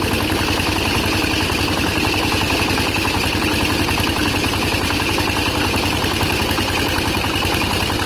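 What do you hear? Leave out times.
Miniature DIY rice thresher running steadily: its small motor drives the threshing drum with an even, fast-pulsing mechanical run, as threshed rice grain pours out of the chute.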